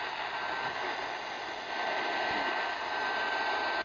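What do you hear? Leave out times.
Shortwave static from an E5 portable receiver tuned to 17605 kHz: a steady hiss with a faint high whistle and no clear programme.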